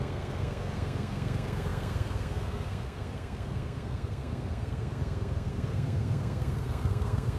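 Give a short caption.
Steady low rumble of distant vehicle traffic.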